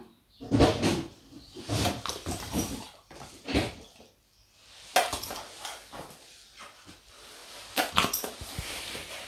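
Vizsla dog vocalizing, a string of short, uneven calls with pauses between them, begging for more dried banana treats.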